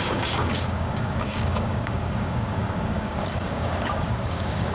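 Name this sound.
ratchet wrench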